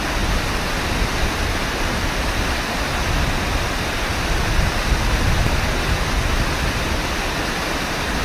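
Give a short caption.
Steady rush of river water running over rocks and riffles, with a low rumble that swells and fades.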